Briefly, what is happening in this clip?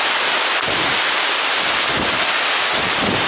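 Steady outdoor hiss of wind through the leaves of trees, with a few faint ticks scattered through it.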